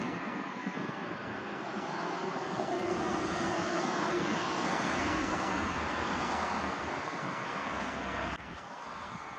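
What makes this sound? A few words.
engine noise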